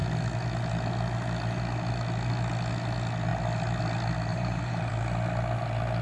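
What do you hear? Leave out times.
Crawler tractor's engine running steadily as it tills a muddy rice paddy, a constant low hum that holds the same pitch and level throughout.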